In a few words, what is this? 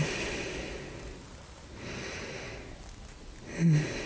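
breathing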